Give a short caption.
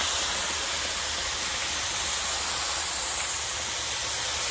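Mist nozzles set in a black plastic water pipe, spraying a fine water mist: a steady, even hiss.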